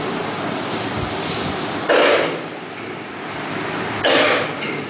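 A man coughing twice, about two seconds apart, each cough short and loud, over a steady background hiss.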